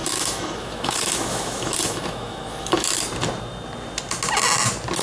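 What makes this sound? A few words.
torque wrench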